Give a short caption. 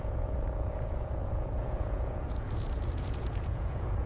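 A steady low rumble.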